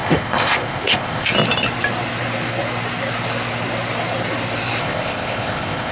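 A cluster of small clicks and light glass clinks from a glass hand pipe and a small glass jar being handled while a bowl is packed, over a steady low hum.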